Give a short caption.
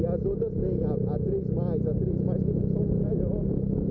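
Yamaha Factor 150's single-cylinder engine running steadily as the motorcycle cruises along the road.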